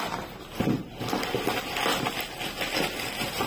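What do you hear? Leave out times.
Plastic packaging being handled and crinkled, in a string of short, sharp crackles and rustles.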